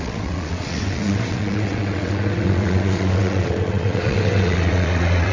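Motor engine running with a steady low hum, growing louder about a second in and then holding steady.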